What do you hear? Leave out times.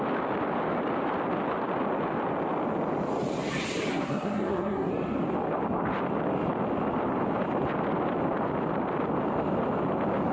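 Steady, loud wind rush on the microphone of a moving motorcycle, covering its engine and tyre sound.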